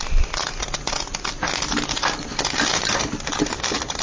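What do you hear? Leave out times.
Newly lit fire of wood shavings and kindling crackling and fizzing with many rapid small pops, the excess magnesium scraped from the fire starter sparkling in the flame like fireworks. A few louder knocks as wooden kindling sticks are laid on.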